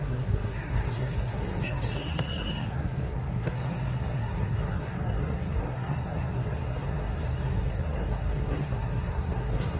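A steady low engine rumble over outdoor background noise, with a brief high tone about two seconds in.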